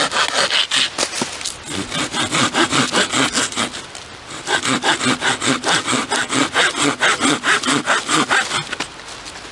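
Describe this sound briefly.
Saw blade of a Schrade SCAXE9 axe-and-saw combo cutting through a small log with quick back-and-forth strokes.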